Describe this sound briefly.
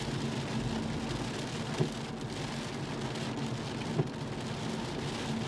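Rain hitting a car's windshield, heard inside the moving car over steady tyre and road drone.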